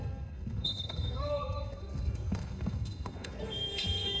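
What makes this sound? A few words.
basketball game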